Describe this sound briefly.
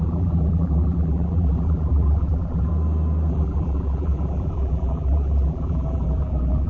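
Heavy diesel engine of earth-moving machinery running hard and steadily, with a faint whine that slides in pitch.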